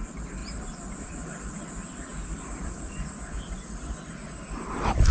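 Steady high-pitched drone of insects over faint outdoor background, cut off near the end by a sudden loud sharp knock.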